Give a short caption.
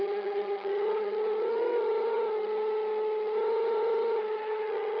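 250-size quadcopter's four brushless motors and propellers whining steadily, heard through the onboard camera's microphone.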